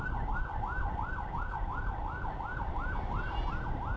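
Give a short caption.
Emergency siren in a fast yelp.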